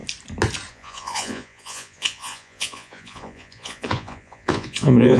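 Close-up chewing and crunching of chatpate, a spicy Nepali puffed-rice snack, in sharp, irregular crunches. A man starts talking about four and a half seconds in.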